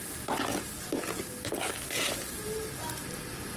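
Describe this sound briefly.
Metal spoon stirring a thick semolina batter in a bowl, scraping and clicking against the bowl's sides in an irregular run of taps.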